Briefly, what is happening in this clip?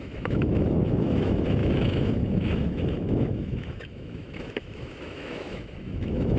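Wind rushing over the microphone of a skier's head-mounted camera during a downhill run on groomed snow.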